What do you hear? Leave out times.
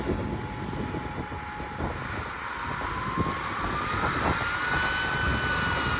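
K-102G4 model jet turbine in a Top RC Cougar RC jet whining steadily.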